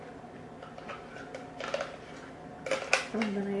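A metal spoon scraping and tapping inside a plastic blender cup to get thick batter out: a few light clicks, then a cluster of louder knocks about three seconds in. A voice comes in near the end.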